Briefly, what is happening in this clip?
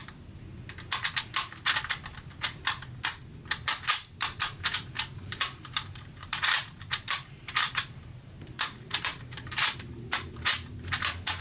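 QiYi magnetic Clock puzzle being speed-solved.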